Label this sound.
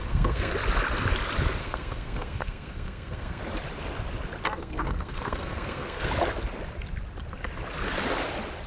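waves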